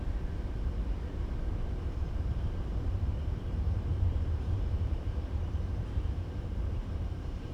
Poznan, Park Solacki - wood works
man working a power saw, cutting a fallen tree into logs. (roland r-07)
wielkopolskie, Polska, 22 August, 08:18